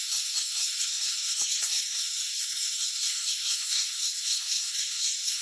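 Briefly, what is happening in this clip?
Steam jet from a steam car-wash machine's nozzle hissing steadily as it is played over a heavily stained fabric car seat.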